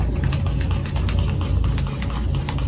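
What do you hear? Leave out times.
A spatula stirring and scraping jelly mask mixed with water in a mixing bowl: a steady run of quick scratchy strokes as the mask is worked into a thick, honey-like paste.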